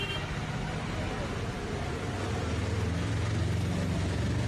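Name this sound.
engine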